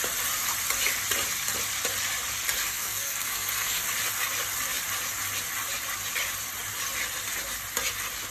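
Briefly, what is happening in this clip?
Minced garlic and a spoonful of dark sauce sizzling loudly in hot oil in a metal pan. The sizzle starts suddenly as the sauce goes in, and a metal spatula scrapes and stirs against the pan.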